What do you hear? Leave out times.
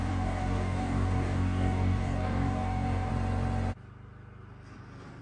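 Small vehicle engine running steadily while towing a trailer loaded with a wood stove over a snowy track.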